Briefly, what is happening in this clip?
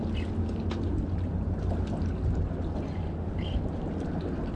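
Steady low rumble of wind and water around a small boat.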